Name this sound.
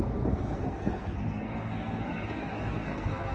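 truck engine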